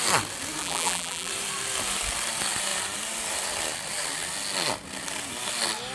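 Small electric grass trimmer running, its motor whirring and the spinning cutting line hissing through grass along a curb edge. Its pitch swoops down and back up a few times.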